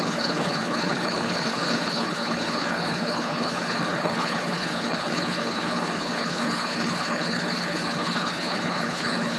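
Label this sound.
electric train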